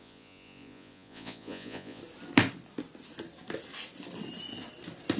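Cardboard box and packaging being handled as a speaker is taken out: scattered rustles and clicks, with a sharp knock about two and a half seconds in and another a little before the end.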